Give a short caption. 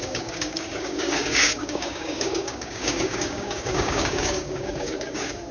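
Domestic pigeons cooing, a low continuous murmur.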